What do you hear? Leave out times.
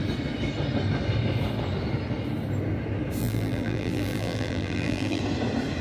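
Double-stack container train's loaded well cars rolling past on steel wheels.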